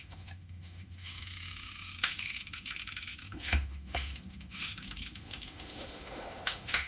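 Caulking gun of heavy-duty construction adhesive being worked by hand: a handful of sharp clicks from the gun's trigger and plunger mechanism, with light rubbing and handling noise in between.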